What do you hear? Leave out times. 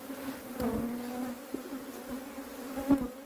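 A dense swarm of defensive honeybees (Apis mellifera) buzzing around an open hive in a steady, loud hum. The pitch bends up and down now and then as single bees pass close. A few sharp knocks sound through it.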